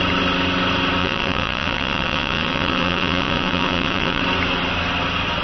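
Homemade permanent-magnet motor-generator spinning unloaded at steady speed: a steady hum of several pitches with a thin high whine above it.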